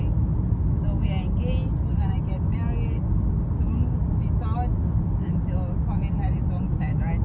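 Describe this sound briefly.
Steady road and engine noise heard from inside the cabin of a car moving at highway speed.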